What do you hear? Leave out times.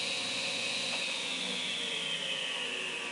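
Table saw running without cutting, its motor and blade giving a steady whine.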